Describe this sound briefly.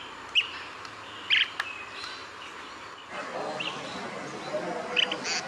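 Blue-tailed bee-eater calling: short, scattered chirping calls, a few of them sharp and loud, over a steady background hiss.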